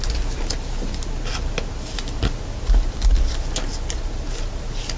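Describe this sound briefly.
Scattered light clicks and taps of things being handled off the table's edge.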